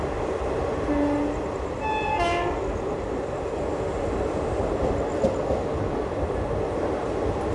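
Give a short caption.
Passenger train's wheels running on the rails, a steady loud rumble heard from an open coach doorway as the train gathers speed.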